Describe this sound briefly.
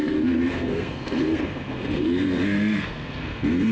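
KTM 300 XC two-stroke single-cylinder dirt bike engine heard from on the bike, revving up and dropping back over and over as the throttle is opened and closed.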